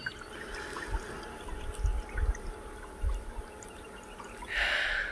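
Water sloshing and trickling around a canoe as it is paddled along the river, with a few dull low thumps and a brighter splash near the end.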